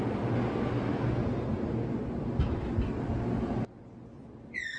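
Amusement park ride running with a loud, steady rumble and low hum, which cuts off abruptly about four seconds in. A short, high, slightly falling squeal follows near the end.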